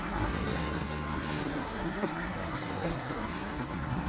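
Steady mechanical hum of refrigeration plant running, with a continuous low drone. A faint knock comes about two seconds in, as the loose sheet-metal grille panel is handled.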